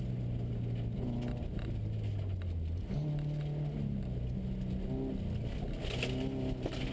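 Subaru rally car's boxer engine heard from inside the cabin as the car slows for a corner: the revs fall, pick up sharply about two and a half seconds in, then keep rising and falling with the throttle over constant road noise.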